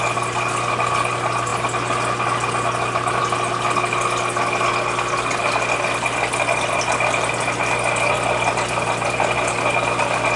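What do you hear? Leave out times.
Aquarium filter and pump running: steady trickling, splashing water over a low, even hum, with a faint high whine.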